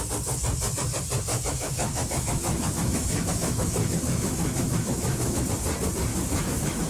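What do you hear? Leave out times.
A train running, with a fast, even clatter of wheels.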